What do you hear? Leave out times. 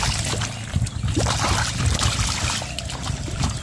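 Hands groping and scooping in shallow muddy water, sloshing and squelching, with scattered short splats and clicks.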